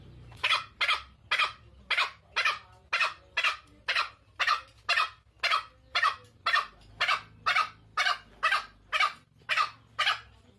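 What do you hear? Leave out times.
Green junglefowl calls from a hunting-lure recording meant to draw in males.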